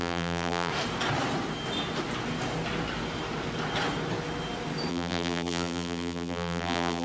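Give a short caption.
Sumitomo SH210 hydraulic excavator's diesel engine running steadily under load while the bucket digs soil.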